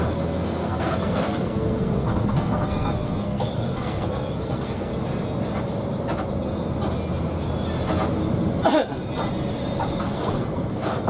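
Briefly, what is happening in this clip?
Inside a moving coach bus.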